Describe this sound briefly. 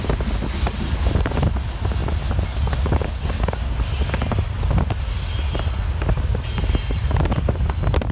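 CSX freight train of covered hopper cars rolling past close by: a loud, steady low rumble with many rail-joint clicks and clanks from the wheels.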